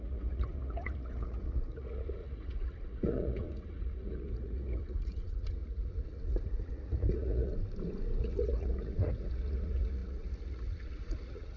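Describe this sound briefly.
Muffled water noise around a camera held underwater: a steady low rumble and sloshing, with many short sharp clicks and pops scattered throughout.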